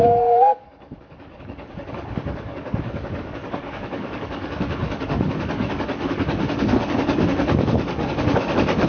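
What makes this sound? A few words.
steam locomotive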